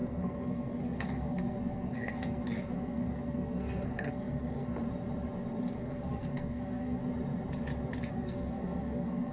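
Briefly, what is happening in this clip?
Steady mechanical hum, like a fan or small appliance running.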